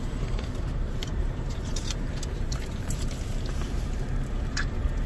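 Steady low hum inside a car, with a few faint clicks and crinkles from people eating chicken sandwiches.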